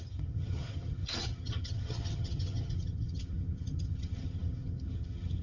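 Small brass pipe fitting being rubbed and turned by hand against a strip of abrasive cloth, cleaning it before brazing. It gives irregular scrapes and light clicks, with one sharp louder scrape about a second in, over a steady low hum.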